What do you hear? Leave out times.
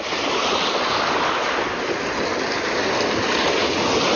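Small sea waves breaking and washing up a pebble shore.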